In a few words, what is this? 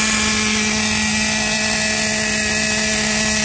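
nitro RC engine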